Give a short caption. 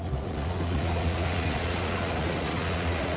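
Two coupled Alstom Coradia LINT diesel railcars passing at speed.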